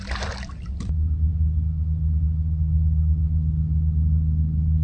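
A crappie splashes into the lake beside the boat during the first second. From about a second in, a steady low motor hum runs on.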